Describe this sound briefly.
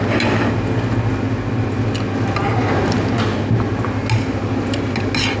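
Metal spoon clicking and scraping on a ceramic plate while scooping rice and chicken: about half a dozen sharp clicks scattered through, over a steady low hum.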